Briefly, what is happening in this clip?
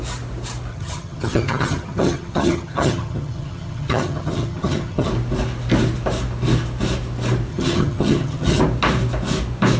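A carrot being scraped with a blade.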